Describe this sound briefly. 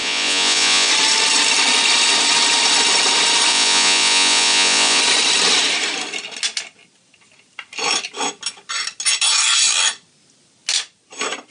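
Spool winding rig running.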